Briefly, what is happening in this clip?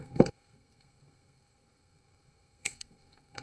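A few sharp clicks and taps from pliers and wires being handled on a workbench.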